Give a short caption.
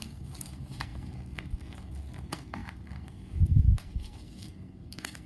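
Clear plastic jewellery sachets and bubble wrap crinkling and rustling in irregular bursts as they are handled and opened.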